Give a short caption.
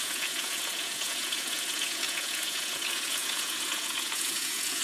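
Chicken breasts searing in a cast iron skillet: a steady sizzle with many small crackles of spitting fat.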